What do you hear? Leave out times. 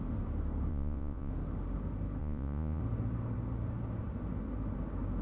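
Car driving along the road, heard from inside the cabin: a steady rumble of engine and tyre noise.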